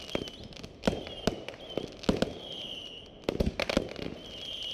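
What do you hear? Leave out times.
Fireworks going off in rapid succession: a dense string of sharp bangs and pops mixed with short, high whistles.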